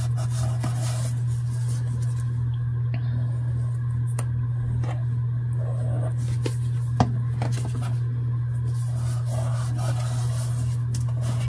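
Paper being handled, folded and pressed flat by hand, with faint rustling and a few light clicks and taps, one sharper tap about two thirds of the way in, over a steady low hum.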